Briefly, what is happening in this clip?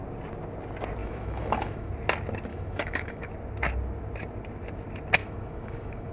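A coil of heavy black power cable lands on a hard floor with a brief clattering thud. Scattered sharp knocks and clicks follow as the cable and its plug are uncoiled and laid out.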